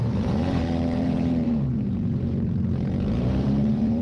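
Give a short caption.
Demolition derby car's engine heard from inside the cab, revving up and falling back again and again as the driver maneuvers around the arena.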